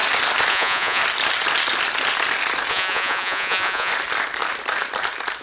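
Audience applauding, a dense, loud patter of many hands clapping that tapers off in the last second or so.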